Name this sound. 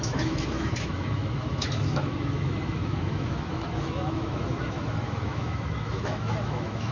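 ladle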